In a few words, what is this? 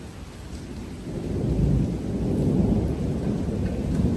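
thunder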